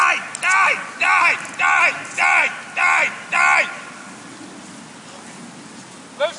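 A person's voice close to the microphone calls out seven short, even syllables in a steady rhythm, about two a second. Two brief rising calls follow near the end.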